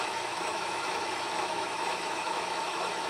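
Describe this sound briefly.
Milling machine running, its gear cutter cutting teeth into a gear blank on a dividing head: a steady machine sound with a strong held tone.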